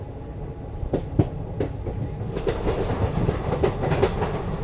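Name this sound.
train wheels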